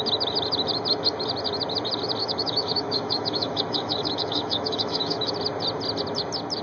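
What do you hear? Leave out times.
A brood of wood duck ducklings peeping continuously.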